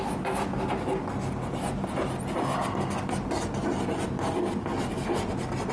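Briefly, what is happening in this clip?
Chalk writing on a chalkboard: a run of short, irregular scratching strokes and taps as words are written out.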